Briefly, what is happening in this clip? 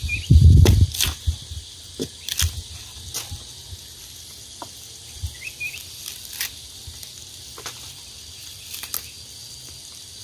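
A small axe chopping and prying at a splintered dead stump, giving a string of sharp, irregular knocks and cracks of wood.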